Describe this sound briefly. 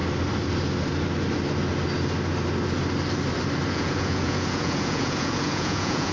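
Diesel truck engine running steadily at highway speed, heard from inside the cab, with a continuous hiss of tyres on the wet road.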